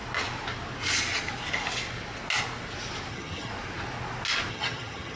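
Small craft parts being handled on a wooden tabletop: a few short, sharp taps and clicks as pieces are set down, the loudest about halfway through, with a soft papery rustle of a card panel between them.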